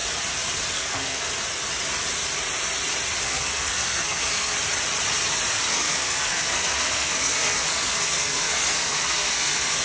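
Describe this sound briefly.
Marinated chicken breast pieces with onion, garlic and red bell pepper sizzling steadily in a hot wok, the chicken about half-cooked.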